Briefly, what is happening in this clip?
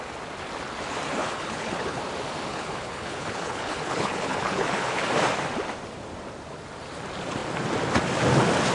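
Ocean surf.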